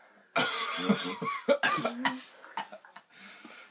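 A man coughing hard in a fit of several coughs, set off by the burn of the hot chillies he has just eaten. The fit starts suddenly about half a second in, lasts about two seconds, then gives way to quieter breaths.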